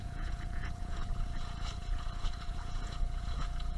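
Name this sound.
sand scoop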